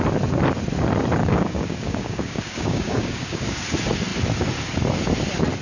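A high-efficiency crate-washing machine running, its water jets spraying hard inside the washing tunnel, with the irregular knocking of plastic crates being pushed through and out past the rubber curtains.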